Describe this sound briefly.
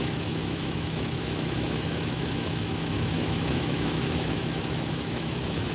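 Motorcycle engine running steadily while riding at speed, with wind and road noise rushing over the microphone.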